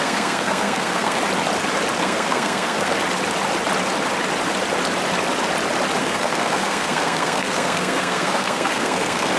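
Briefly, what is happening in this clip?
Small mountain creek flowing over rocks and little cascades: a steady splashing rush of water with no change.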